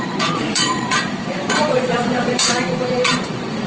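Hibachi chef's metal spatula and utensils clinking against the steel teppanyaki griddle: about five sharp, irregular clinks, some with a brief ring.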